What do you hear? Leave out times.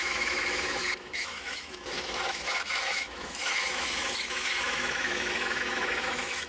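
Scroll saw with a number 7 reverse-tooth blade cutting 3/4-inch poplar.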